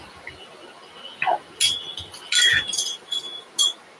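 Metal fly-tying tools, a bobbin holder and hackle pliers, clinking together: four or five light, sharp clinks with a brief metallic ring, starting about two seconds in.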